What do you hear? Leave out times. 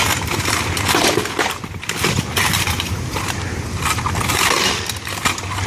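Armoured sparring.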